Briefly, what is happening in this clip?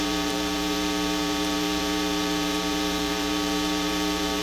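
Steady electrical mains hum with a buzzing stack of overtones, picked up through the meeting's microphone and sound system, holding level with nothing else standing out.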